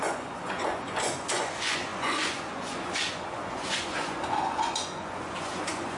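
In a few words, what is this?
metal tools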